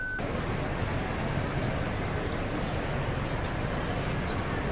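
A steady high tone cuts off abruptly about half a second in, giving way to a steady hiss of outdoor crowd ambience with faint murmur on open ceremony microphones.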